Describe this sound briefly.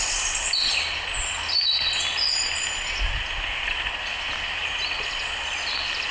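Many forest birds chirping and trilling over a steady background hiss.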